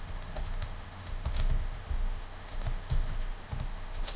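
Typing on a computer keyboard: a run of irregular keystrokes.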